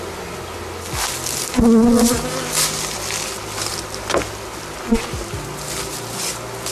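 Honeybees buzzing around an open hive, with one bee passing close for a loud, pitched buzz about one and a half seconds in. Two sharp knocks follow, around four and four and a half seconds in, as the wooden hive parts are handled.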